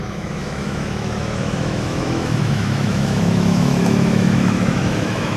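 A passing motor vehicle's engine, a steady low drone that grows louder to a peak about three and a half to four and a half seconds in and then fades.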